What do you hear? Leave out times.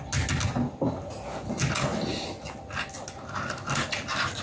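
Eating noodles: chewing and small mouth sounds, with wooden chopsticks clicking against a ceramic bowl, a scatter of short clicks with a few louder ones.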